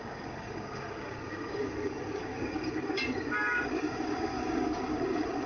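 Road traffic running steadily, with a brief vehicle horn toot just before three and a half seconds in.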